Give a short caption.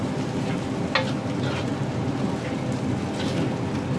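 Egg fried rice sizzling in a wok as a metal spatula stirs and tosses it, with irregular sharp scrapes and clicks of the spatula against the pan.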